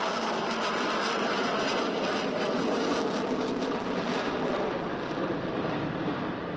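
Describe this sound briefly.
Jet noise from a Dassault Rafale M's twin jet engines as the fighter passes.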